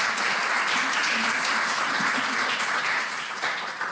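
Audience applauding: many hands clapping in a dense, steady patter that fades out near the end.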